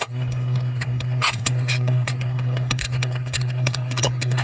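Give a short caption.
Scattered light metallic clicks and clinks of hand tools (pliers and a wrench) working at a clutch slave cylinder on a transmission bell housing, over a steady low hum.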